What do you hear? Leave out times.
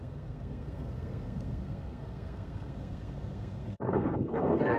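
Outdoor street ambience: wind buffeting the phone's microphone over a steady low traffic rumble.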